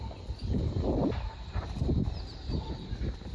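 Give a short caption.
Outdoor ambience.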